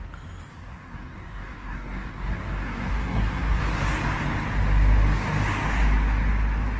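A road vehicle passing by, its engine and tyre noise swelling to a peak about four and a half to five and a half seconds in and fading near the end.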